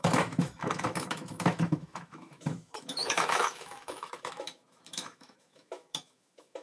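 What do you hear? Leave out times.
Dillon RL 550B progressive reloading press being worked by hand while loading .308 (7.62x51) rounds: brass cases and bullets clink as they are set in, and the press clunks and clicks as the handle is cycled and the shellplate turns. The clatter comes in several bursts with short lulls between.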